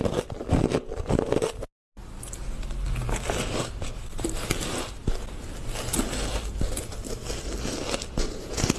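Crushed ice being bitten and chewed close to the microphone: dense, crisp crunching, a brief dropout about one and a half seconds in, then steadier crunching over a low hum.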